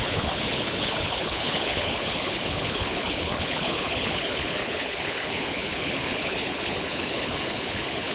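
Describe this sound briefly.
Steady rushing of the Big Sioux River pouring over its falls.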